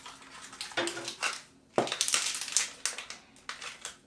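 Small black mystery-pin blind bag being crinkled and torn open by hand: irregular crackling, loudest about two seconds in and dying away near the end.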